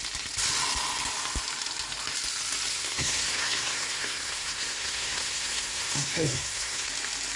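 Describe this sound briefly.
Salmon fillets frying in butter with garlic, ginger and scallions in a hot pan: a steady sizzle.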